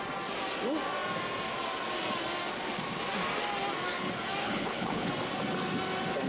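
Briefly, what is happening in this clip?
Outdoor ambience.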